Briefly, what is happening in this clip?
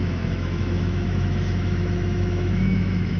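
Boom truck crane's diesel engine running steadily while it lifts and swings a roof truss.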